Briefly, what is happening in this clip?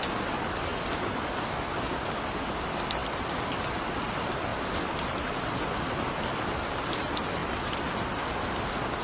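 Steady gentle rain: an even hiss of rainfall with many scattered, sharp drop ticks.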